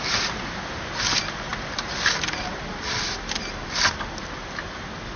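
Cane being drawn by hand through blades fixed upright in a wooden stump, splitting it into strips: short rasping scrapes about once a second, with a few small clicks between.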